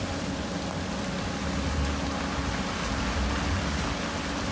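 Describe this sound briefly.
Heavy diesel earthmoving machinery working: a Komatsu D85EX crawler bulldozer and a crawler excavator running under load, a steady deep rumble with the grinding of earth and rock being pushed. A few sharp clanks of rock come through it.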